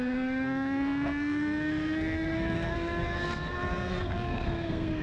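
Yamaha XJ6's 600 cc inline-four engine accelerating hard in one gear, its pitch climbing steadily, then easing off as the throttle rolls back near the end, with wind rushing past.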